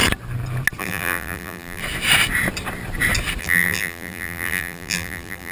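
Handling noise from a forearm-mounted GoPro camera housing: a few sharp knocks and clicks in the first second, then soft rustling and scraping as the arm, strap and fabric move against it.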